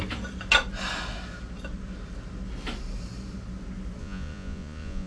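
A few sharp metal knocks and clinks as a wet cylinder liner, freshly pulled with a homemade puller, is lifted and tipped out of a Ford Lehman diesel block, over a steady low hum.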